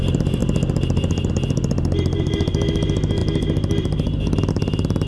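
Motorcycle engine running steadily while riding, a fast, even pulse from the exhaust with no big change in revs.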